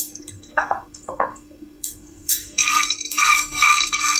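Silicone spatula stirring pumpkin and melon seeds as they dry-roast in an empty non-stick kadhai: faint, quick scraping strokes, about three a second, starting about two and a half seconds in. Before that, a few light ticks of seeds being sprinkled into the pan.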